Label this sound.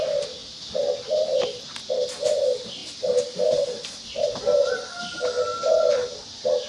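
bird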